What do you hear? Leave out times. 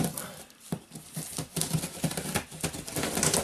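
Scissors slitting the packing tape on the top of a cardboard box: irregular runs of sharp clicks and short scraping strokes.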